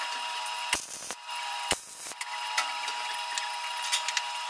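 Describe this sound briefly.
Wire-feed welder arc crackling and buzzing as seams in a 16-gauge cold rolled steel box are welded, over a steady hum.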